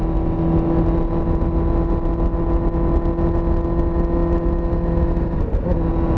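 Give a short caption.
1984 Suzuki GSX-R400 (GK71B) inline-four engine running under way at a steady cruise, with wind rush on the microphone.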